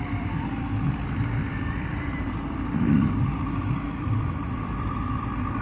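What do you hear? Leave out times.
Backhoe loader's diesel engine running steadily.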